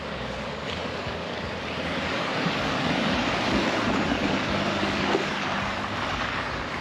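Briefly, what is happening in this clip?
Water splashing and rushing as an AEV ZR2 Bison pickup drives through a creek crossing.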